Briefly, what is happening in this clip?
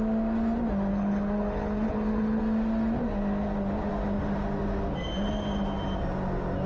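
Fiat 2-litre twin-cam eight-valve four-cylinder engine of a Lada VFTS rally prototype, heard from inside the car at full attack. The engine revs climb hard and drop back at each gear change, again and again. Brief high squeals come through now and then.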